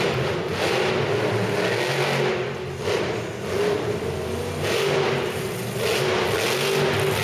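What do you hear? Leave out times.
Monster truck's supercharged big-block V8 revving hard in repeated throttle surges, its pitch rising and falling as it powers around the dirt track and over crushed cars.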